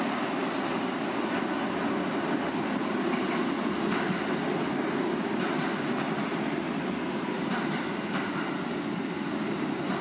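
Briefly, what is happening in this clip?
R68 subway train approaching and pulling into the station on steel rails, its wheels clattering over the track switches and joints, with a little wheel squeal.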